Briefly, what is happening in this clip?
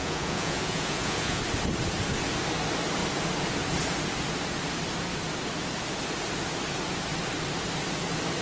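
Steady hurricane wind blowing hard across the microphone with a deep rumbling buffet, over the wash of heavy storm surf breaking along the beach.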